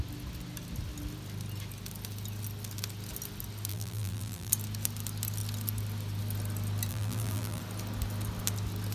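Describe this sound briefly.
Burning lump charcoal crackling and popping with scattered sharp clicks over a steady low hum.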